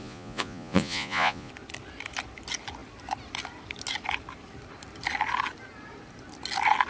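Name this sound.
pouring and stirring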